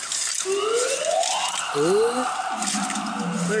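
Coin-operated car-wash vacuum motor starting up: a whine that climbs in pitch for about a second and then holds steady. A lower steady hum joins it about three seconds in.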